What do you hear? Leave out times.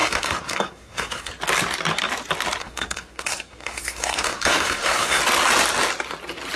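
Plastic cereal-box liner crinkling as it is pulled out and opened, and dry cereal pouring from it into a bowl with a crackling rattle.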